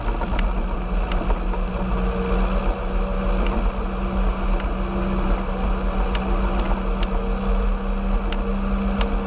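John Deere 6110's four-cylinder turbo diesel engine running at a steady speed under load while pulling a rotary tedder, heard from outside the cab. A few light ticks sound over the engine noise.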